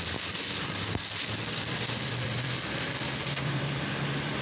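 Stick-welding arc crackling and sizzling as weld metal is built up on the damaged threaded end of a truck's axle spindle, ready for the threads to be re-cut. A sharp click comes about a second in, and the arc's crackle drops away near the end, leaving a low hum.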